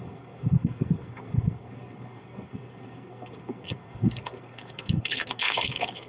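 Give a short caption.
Hands handling baseball trading cards: soft taps and shuffles as cards are flipped and set down.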